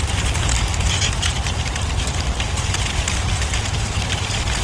sound of dry oak leaves in the wind and traffic hum of the nearby motorway, on a bright winter day, Tempelhof, old airport area.
(SD702, AT BP4025)
Berlin, Germany, 28 December 2012